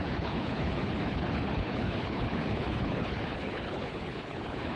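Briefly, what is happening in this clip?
Steady noise of surf breaking on a sandy beach, mixed with wind buffeting the phone's microphone.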